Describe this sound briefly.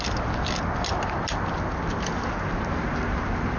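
Irregular small metallic clicks and scrapes of a door's deadbolt and knob being worked by a gloved hand.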